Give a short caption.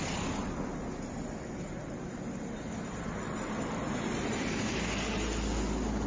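Road traffic going past.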